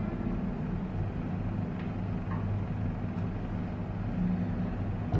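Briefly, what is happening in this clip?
Steady low rumble and hum of background noise.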